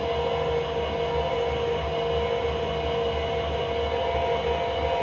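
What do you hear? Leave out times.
NordicTrack treadmill incline motor running steadily, turning the elevation lead screw in its new cast-iron nut as the deck lowers back to zero. The whine holds even.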